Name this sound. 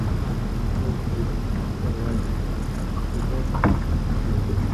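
gear puller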